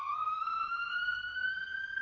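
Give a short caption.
Emergency vehicle siren in a slow wail.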